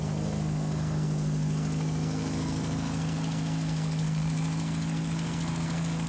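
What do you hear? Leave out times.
Starter cranking the air-cooled flat-four engine of a 356 Speedster replica.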